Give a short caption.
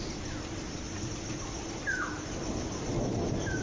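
Birds chirping, short repeated calls over a steady hiss.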